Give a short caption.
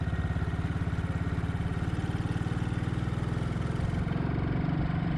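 Matchless G3L WD motorcycle's single-cylinder four-stroke engine running while under way.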